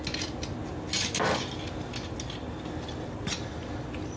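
Metal rotisserie spit fork of a Cajun Bandit kit clinking against the steel spit rod as it is slid onto the spit: one sharp clink about a second in, with a few lighter ticks around it.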